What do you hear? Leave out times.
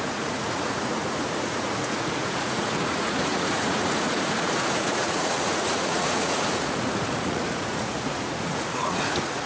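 Sea swell washing against a rocky shoreline: a steady rushing wash that swells louder a couple of times.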